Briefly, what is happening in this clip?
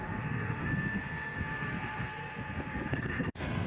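Large farm tractor's engine running steadily under load as it pulls an 8-row Paratill deep-tillage implement through the ground, a constant drone with several whining tones that drift slowly in pitch.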